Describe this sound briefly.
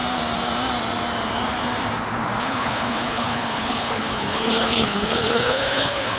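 GV Mammoth nitro RC monster truck's small two-stroke glow engine running under throttle, its pitch rising and falling as it is revved up and eased off again and again.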